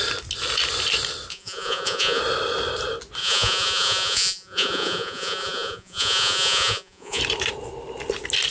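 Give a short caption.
Hard plastic parts of a Transformers Legacy Evolution G2 Dead End action figure clicking and scraping as it is transformed by hand. Sharp clicks come among softer, uneven rustling stretches.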